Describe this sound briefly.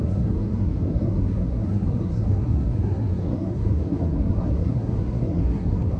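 Steady in-flight cabin noise of an Airbus A320-214, heard from a window seat over the wing: an even, low rumble of its CFM56 engines and the airflow past the fuselage, with a faint steady hum on top.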